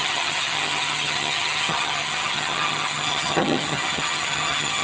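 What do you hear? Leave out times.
Band sawmill running steadily, its blade cutting red meranti boards.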